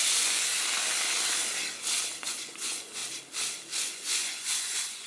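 Hot stainless steel pot hissing as thick blended chickpea purée is poured into it. About two seconds in, a spatula starts stirring the pot in quick, even strokes, about three or four a second.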